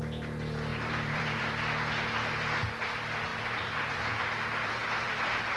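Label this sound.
applause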